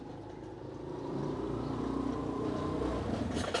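A motor vehicle's engine running and growing louder over a few seconds, as if passing by, with a brief rustle near the end.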